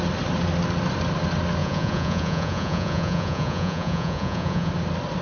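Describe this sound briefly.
Kubota DC-105X crawler combine harvester running steadily while cutting and threshing rice.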